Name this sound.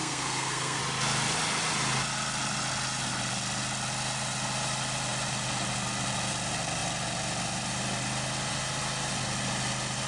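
ride-on mower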